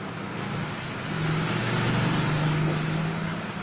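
A motor vehicle's engine hum that grows louder about a second in and fades again before the end, as of a vehicle passing by, over a steady low hum.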